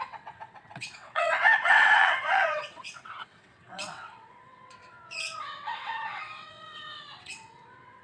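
Broody hen in a wooden nest box giving a loud harsh squawk lasting about a second, then several drawn-out calls later on, with a few sharp knocks of wood: a hen defending her clutch as a hand reaches in to slip eggs back under her.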